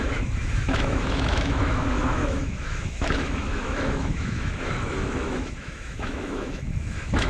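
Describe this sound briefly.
A mountain bike rolling fast over a hard-packed dirt singletrack: steady tyre noise with knocks and rattles as the bike goes over bumps, and wind rumbling on the microphone.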